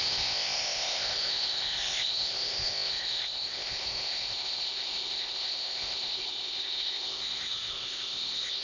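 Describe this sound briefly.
Electric angle grinder with a trimming disc running continuously on a cow's hoof during hoof trimming. Its whine sags in pitch each time the disc bites into the horn, several times through the stretch, and recovers between passes.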